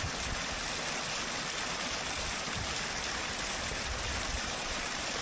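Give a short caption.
Waterfall: water dropping about 72 m over three tiers, a steady, even rush with uneven low rumbles underneath.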